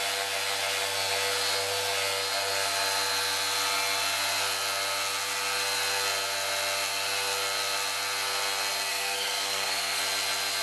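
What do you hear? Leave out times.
Electric detail sander with a triangular pad running steadily, final-sanding dried Bondo body filler on a plastic motorcycle side cover: an even motor hum with the hiss of the abrasive over the filler.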